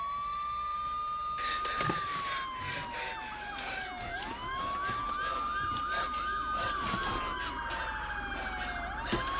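Emergency vehicle siren in a slow wail: the pitch climbs, holds high for a couple of seconds, then slides down before climbing again, one cycle about every five seconds, with other overlapping siren tones layered above it.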